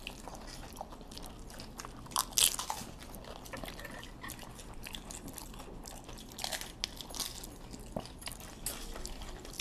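People chewing and crunching dahi puri, puffed puri shells filled with curd, with wet mouth sounds and scattered short crunches and clicks.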